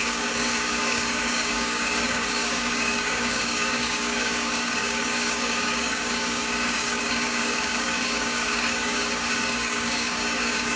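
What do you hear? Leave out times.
Home-movie film projector running: a steady mechanical whir with a constant hum and no change in pitch or level.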